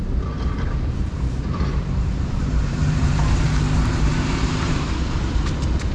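A motor vehicle passing by: a steady engine hum builds from about one and a half seconds in, is loudest around the middle and fades away, over a continuous low rumble. A few light ticks near the end.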